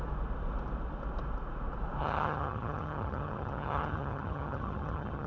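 Steady road and tyre noise of a car cruising at about 30 mph, heard from inside the cabin, with the brief whoosh of oncoming cars passing twice, about two seconds in and again just under four seconds in.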